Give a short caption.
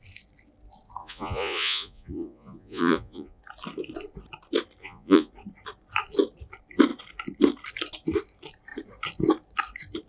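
Close-miked eating of KFC food: steady irregular chewing with crunchy bites, and louder bursts of crunching now and then.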